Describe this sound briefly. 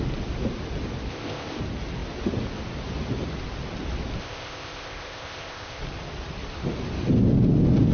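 Steady rain with rolling thunder.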